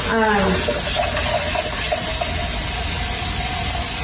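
Tap water running steadily into a container, with a faint steady tone under it from about a second in.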